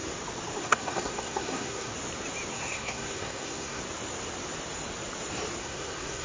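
Steady rural outdoor ambience with an even, high-pitched insect drone. A single sharp click comes about half a second in, followed by a quick run of faint ticks, and a short faint chirp comes around the middle.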